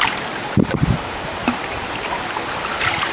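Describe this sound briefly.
Canoe paddles dipping and pulling through calm lake water, with small irregular splashes and drips.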